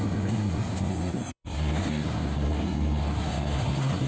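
UD Quester truck's diesel engine running while driving, heard from inside the cab as a steady low drone with road noise. The sound cuts out for an instant about one and a half seconds in, then the low drone returns stronger.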